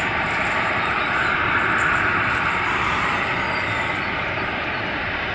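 Boeing 737-800's CFM56-7B jet engines at taxi power: a steady rushing hum with a thin whine holding one pitch, swelling slightly about two seconds in.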